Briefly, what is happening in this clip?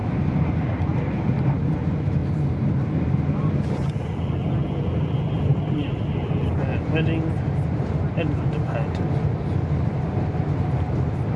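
Steady running noise heard from inside a GWR Class 802 passenger carriage travelling at speed: a constant low rumble of wheels and running gear on the rails that stays even throughout.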